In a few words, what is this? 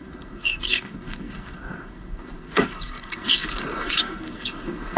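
bird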